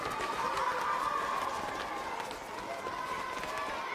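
A crowd of schoolchildren chattering and calling out, with many running footsteps.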